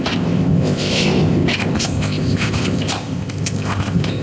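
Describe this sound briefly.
Hands working enamelled copper winding wire into the insulated slots of an electric motor stator during rewinding: rustling of slot insulation paper with scattered sharp taps and clicks, over a steady low hum.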